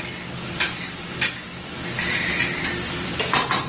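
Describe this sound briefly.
A metal spatula scraping and clacking on a large flat griddle (tawa) as a big mound of pav bhaji is stirred and mashed, over a steady sizzle and low hum.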